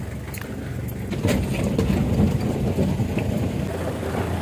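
A vehicle's engine running steadily as it drives over a rough gravel track, with a few knocks and rattles from the bumps, the sharpest about one and a half and two seconds in.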